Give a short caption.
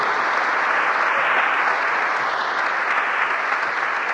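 A church congregation applauding steadily after a joke in a homily, as heard on an old AM radio broadcast recording.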